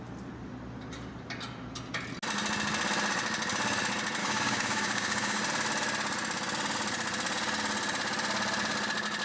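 Pneumatic impact wrench hammering on a bolt under the front of the car, starting about two seconds in, running steadily for about eight seconds, then stopping near the end.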